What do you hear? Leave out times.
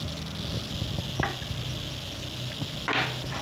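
A thin metal tool clinking against the inside of a small glass jar while stirring water into potassium ferrate.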